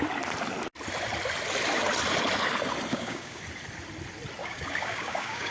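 Small waves lapping and gurgling at a sandy shore. The sound cuts out briefly about half a second in.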